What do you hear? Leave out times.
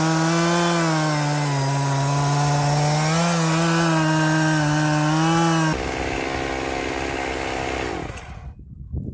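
Gas chainsaw revving up and down repeatedly.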